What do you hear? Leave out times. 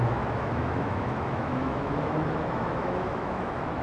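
City road traffic.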